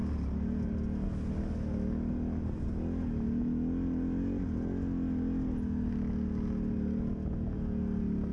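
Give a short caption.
Off-road vehicle engine running steadily under way, its pitch dipping and rising gently a few times with the throttle.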